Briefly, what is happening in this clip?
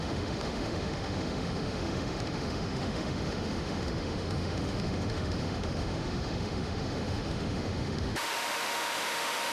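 Airflow and engine rumble of a Mooney light aircraft, heard from a camera mounted outside under the tail, so the wind buffets the microphone.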